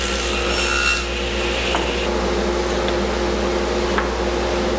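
SawStop table saw running free just after a cut: the high ring of the blade in the wood fades out about a second in, leaving a steady motor and blade hum, with a few light clicks as the tenoning jig and workpiece are handled.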